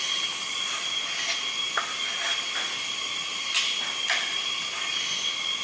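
A few light clicks and taps from a thin wooden board being handled while wood glue is spread along its edge, over a steady high-pitched hiss with a constant thin tone.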